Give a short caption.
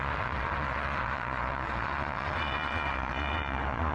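Sacramento light rail train approaching slowly at a distance, a steady low rumble under an even background noise.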